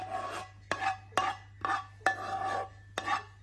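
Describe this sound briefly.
A spoon scraping béchamel sauce out of a frying pan.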